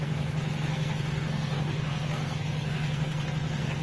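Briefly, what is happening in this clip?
A river boat's engine running steadily under way: a constant low drone with a fast, even throb.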